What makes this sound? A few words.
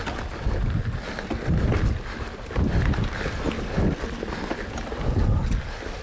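wind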